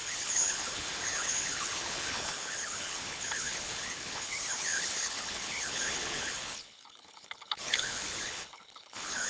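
Handheld plunge router running and cutting maple: a steady high hiss with a wavering whine. It drops off about three quarters of the way through, then comes back in two short bursts.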